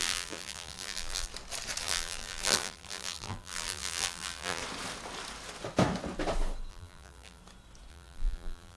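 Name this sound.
foil wrapper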